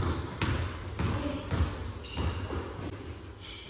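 Basketball bouncing on a gym floor as it is dribbled, about two bounces a second, with short high sneaker squeaks in the second half.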